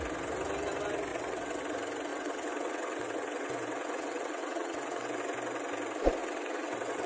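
Nissan NV350's turbo-diesel engine idling steadily, heard from underneath beside the freshly replaced turbocharger during its break-in run, with no hiss of a boost or exhaust leak. A single short knock about six seconds in.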